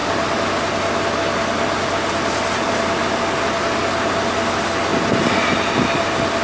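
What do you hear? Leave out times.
Steady mechanical hum of idling vehicles and machinery.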